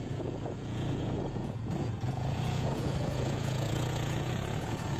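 Sport quad bike (ATV) engine running as it is ridden on soft sand, the rear wheels digging in. The engine note is steady and grows a little louder about two seconds in.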